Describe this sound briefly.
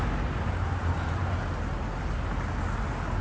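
Street traffic with a steady low rumble.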